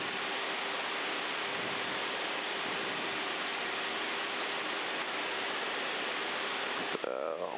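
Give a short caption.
Light aircraft in flight on its landing approach: a loud, steady rush of airflow, with the engine and propeller holding one constant note underneath.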